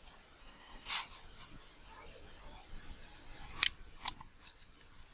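A high-pitched, steadily pulsing trill runs throughout, with a few sharp clicks about one, three and a half and four seconds in.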